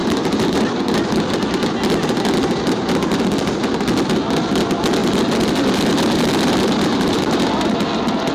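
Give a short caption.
Large aerial fireworks display in a dense, unbroken barrage: many bangs and crackles packed close together, loud throughout.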